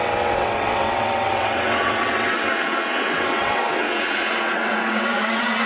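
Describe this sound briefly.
Large abrasive grinding wheel on a Clansman Dynamics G30P grinding manipulator, running steadily and loudly with a motor whine.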